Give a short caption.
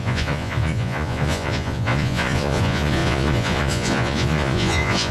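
Low steady rumble with continual irregular rattling and knocking of a room's fittings as the building shakes in an earthquake.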